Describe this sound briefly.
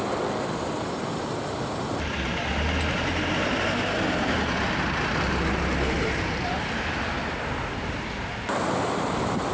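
City street traffic.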